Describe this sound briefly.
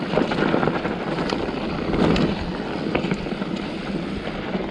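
A 2021 Polygon Siskiu N7 mountain bike being ridden along a dirt trail: knobby tyres rolling over the ground and the bike rattling and knocking over bumps and roots, with frequent sharp jolts.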